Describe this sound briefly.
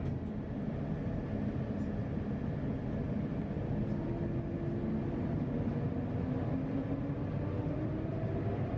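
Airbus A350 cabin noise.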